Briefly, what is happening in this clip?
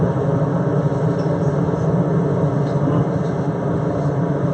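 Steady low rushing roar of a gas range burner turned up to a high flame.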